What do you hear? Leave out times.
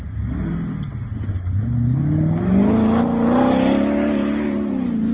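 Engine of an old Land Rover comp safari racer revving hard through mud.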